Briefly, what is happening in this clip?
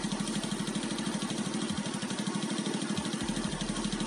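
Honda EX5 Dream's single-cylinder four-stroke engine idling steadily after a top overhaul, at a constant, even beat.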